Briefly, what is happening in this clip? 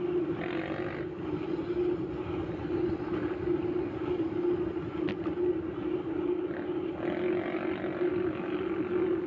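Steady hum of a moving road vehicle, recorded from on board, over road noise.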